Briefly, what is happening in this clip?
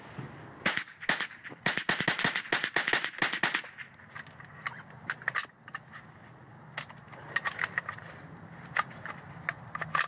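A .22 GSG 522 rifle firing: scattered single shots.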